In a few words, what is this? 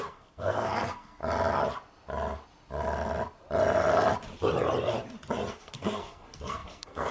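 dog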